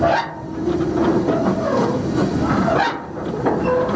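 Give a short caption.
Open passenger wagon of a heritage steam train rattling and clattering as it runs along the harbourside track, with many short knocks from the wheels over rail joints: a rough, bone-shaking ride.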